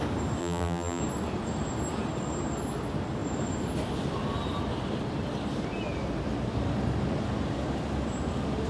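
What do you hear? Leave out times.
City street traffic noise with a vintage PCC streetcar running toward the listener on its rails, its rumble slowly growing louder.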